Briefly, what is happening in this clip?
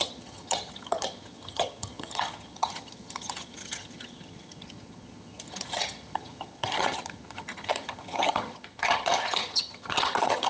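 Clear slime being stirred and worked in a glass bowl: a run of small sticky pops and clicks that come more often as it goes on.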